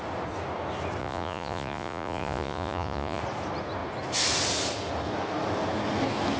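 Heil Half Pack Odyssey front-loader garbage truck's diesel engine running steadily at a distance, with a sharp half-second air-brake hiss about four seconds in.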